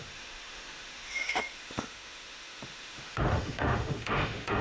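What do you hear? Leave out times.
Tool blows on wood, most likely a hammer: bursts of quick, sharp strokes separated by pauses.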